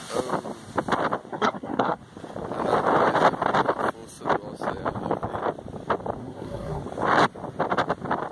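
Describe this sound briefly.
Gusting wind buffeting the phone's microphone in short irregular blasts, over the wash of sea waves breaking on the rocks.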